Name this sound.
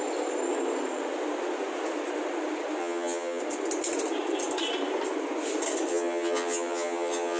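bike rack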